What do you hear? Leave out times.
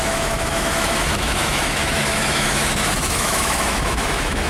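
Steady road noise from a moving car, with wind on the microphone and the engines and tyres of passing traffic.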